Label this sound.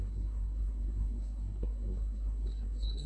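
whiteboard marker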